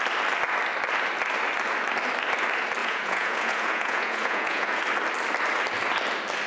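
Audience applauding, many hands clapping at once at a steady level.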